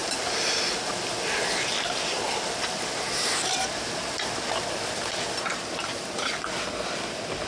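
Light clinks and taps of chopsticks and aluminium camping cookware as a pot lid or pan is lifted off and set aside, the sharpest clink about three and a half seconds in. A steady hiss of a lit camp burner runs underneath, which he calls noisy.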